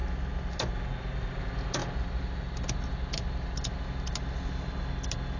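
A steady low motor hum starts abruptly and runs on evenly, with a few sharp ticks over it. The Cessna 401's fuel system is being run to test for fuel flow at the engine's injector lines, and no fuel pressure is reaching them.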